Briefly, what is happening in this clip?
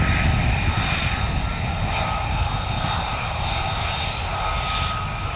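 F-35A Lightning II's single Pratt & Whitney F135 jet engine at taxi power.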